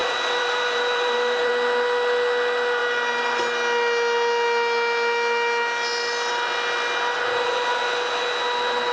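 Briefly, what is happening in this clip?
Electric router with a dovetail bit running at speed and cutting a sliding-dovetail slot in a hardwood desktop: a steady high whine over the noise of the bit chewing through wood.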